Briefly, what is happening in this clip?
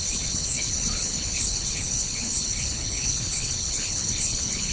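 Crickets chirping in the night: a steady high trill with regular pulsing chirps over it.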